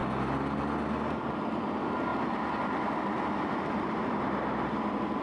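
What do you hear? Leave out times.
Truck engine running with road noise, heard from inside the cab while driving along steadily.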